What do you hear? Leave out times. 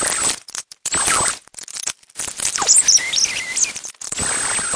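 Fast-forwarded workshop audio: squeaky, high-pitched chirps alternate with stretches of a steady high whine and hiss from a random orbital sander working the board, broken by several abrupt cuts.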